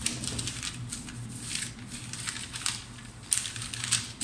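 Paper pattern pieces and cut fabric rustling and crinkling as they are shifted and lifted on a table, in a string of short rustles, a cluster of them near the end.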